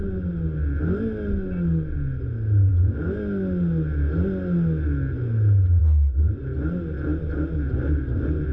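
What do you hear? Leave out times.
Integra four-cylinder engine revving hard during a burnout.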